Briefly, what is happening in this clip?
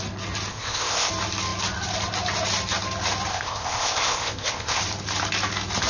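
Aluminium foil crinkling and crackling as hands press and tuck it down around a covered baking tray, over a steady low hum.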